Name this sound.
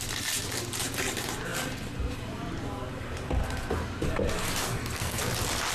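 card pack wrapper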